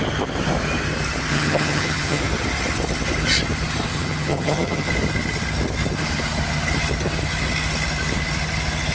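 Engines of a Weserhütte HW 70 hydraulic crawler excavator and a BM tractor running steadily as the excavator digs and loads, with a faint high whine held throughout.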